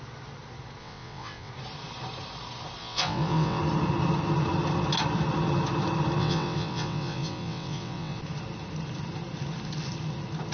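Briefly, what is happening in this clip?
A few sharp knocks.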